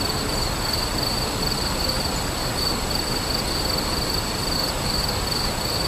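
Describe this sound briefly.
Shallow river running over stones: a steady, even rush of water, with a continuous high chirping of insects over it.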